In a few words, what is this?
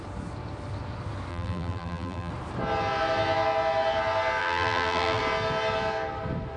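train horn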